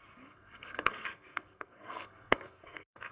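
Irregular clicks and knocks with faint scraping as a drain inspection camera's push rod is fed further along the pipe.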